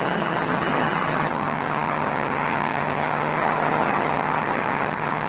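Heavy diesel engines of a mobile crane and a low-loader truck running steadily.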